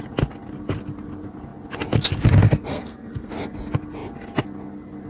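Scattered small clicks and taps from handling a circuit board and fitting a resistor's wire leads through it, louder for a moment about two to three seconds in, over a faint steady hum.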